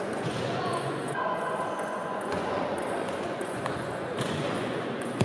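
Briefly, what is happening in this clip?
Table tennis rallies: the ball clicking sharply off bats and table, over a steady chatter of voices in a large sports hall.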